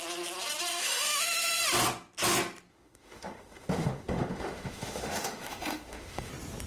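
Cordless drill driving a screw into a wooden hive box, its motor pitch rising until it stops suddenly about two seconds in. Then comes a short burst of noise, followed by knocks and scraping as the box is turned over on the bench.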